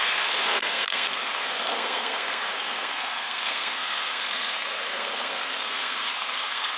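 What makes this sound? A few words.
ambient noise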